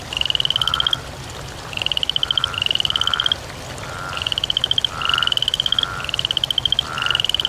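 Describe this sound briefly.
Frog calling over and over.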